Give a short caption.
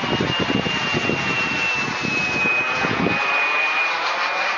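High-pitched whine of a small model jet turbine on an RC jet flying overhead.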